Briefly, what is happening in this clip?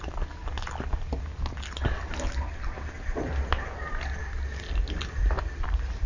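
Close-miked eating: chewing and wet mouth smacks as handfuls of curry-soaked rice and chicken are eaten by hand. Many short sharp clicks run through it over a low rumble.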